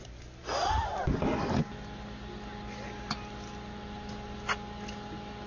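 About half a second in, a short, loud swooping sound with two sharp clinks; after that, the steady low hum of a small portable electric fan's motor, with a few faint clicks.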